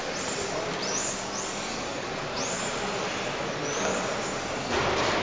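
Electric RC off-road cars' brushless motors whining as they accelerate, the high whine rising in pitch and levelling off again and again as cars come out of corners. There is a steady rushing noise under it, louder about five seconds in.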